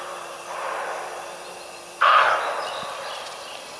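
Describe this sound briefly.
Roe deer buck barking.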